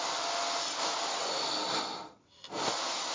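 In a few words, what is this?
wood lathe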